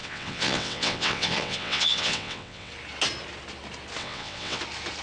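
Knocks and clatter from movers handling mattresses and furniture at the back of a removal truck: a quick run of knocks in the first half, then a single knock about three seconds in.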